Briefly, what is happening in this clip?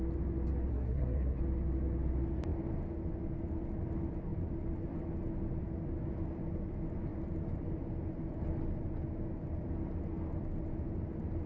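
Steady engine drone and road rumble inside a moving truck's cab, picked up by a dashcam.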